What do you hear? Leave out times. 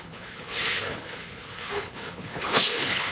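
Heavyweight boxers sparring.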